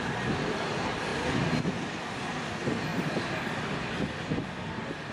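Blackpool heritage tram running on the street track as it moves away, a steady rumble that fades slowly.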